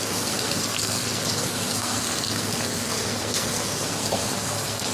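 Pieces of saddle of venison frying in butter in a pan: a faint steady sizzle with a few small pops.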